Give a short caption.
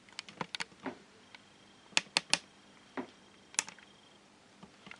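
Irregular sharp clicks and light taps, about a dozen, scattered over quiet room tone.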